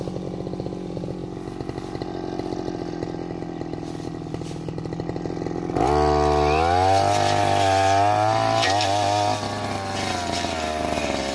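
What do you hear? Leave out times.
Stihl brush cutter engine running at lower speed.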